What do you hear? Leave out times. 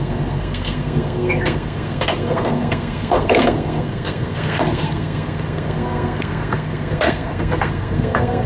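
Scattered clicks and knocks from handling the opened washing machine's casing and parts, over a steady low hum.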